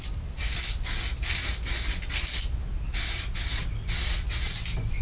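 Aerosol can of DuraBlue spray-on bluing hissing in short bursts, about two a second, as light coats are sprayed onto a rifle's metal parts.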